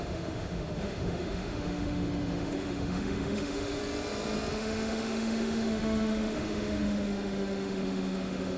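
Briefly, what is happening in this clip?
Motorcycle engine under way, its pitch rising and falling again and again as the rider opens and eases the throttle through the bends.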